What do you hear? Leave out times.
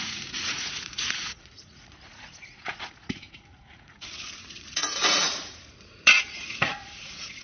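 Whole spices being stirred and roasted in a pan.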